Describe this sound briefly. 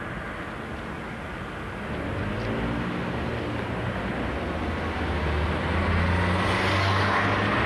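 Road traffic.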